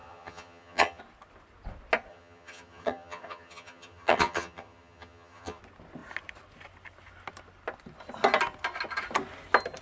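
Scattered small clicks and light knocks of hands working plastic electrical connectors and wiring in a car's engine bay, checking that the rear oxygen sensor plug is seated.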